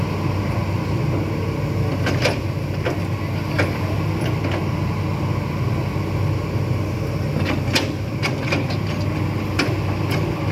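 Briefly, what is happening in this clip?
Hitachi ZX210 excavator's diesel engine running steadily under load while its boom lifts, with a few sharp knocks and faint voices of onlookers.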